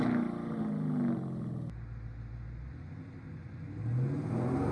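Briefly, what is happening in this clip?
Stroked 6.5-litre Hemi V8 with a loud custom exhaust, revved repeatedly with the pitch rising and falling. After a short break it runs loud and steady.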